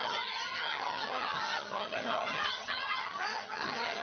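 Crowd of spectators shouting and cheering, many high-pitched voices calling over one another without a break.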